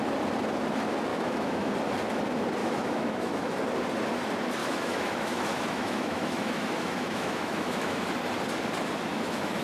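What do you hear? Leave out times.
Freight train heard from aboard a moving car: the steady rumble and rattle of steel wheels rolling on rail, with a few scattered clicks from the rail joints.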